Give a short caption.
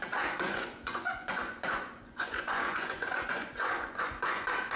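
A spoon scraping spaetzle batter against a stainless steel colander, pressing it through the large holes in rapid, rhythmic metal-on-metal strokes.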